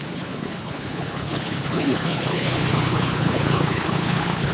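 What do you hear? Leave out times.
A motor vehicle engine hums steadily.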